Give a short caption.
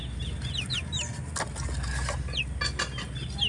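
Chickens clucking on and off.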